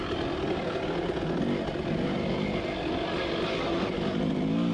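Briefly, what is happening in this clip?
2022 Husqvarna TE 150i two-stroke dirt bike engine running under load while trail riding, its pitch rising and falling with the throttle. There are a few short swings.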